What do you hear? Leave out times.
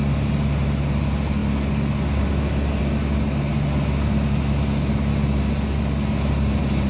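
Single-engine light aircraft's piston engine and propeller running steadily, heard from inside the cockpit, with a steady hiss over the low drone.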